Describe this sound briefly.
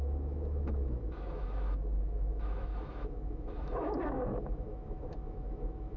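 Inside a car driving on wet roads: a steady low rumble of engine and tyres.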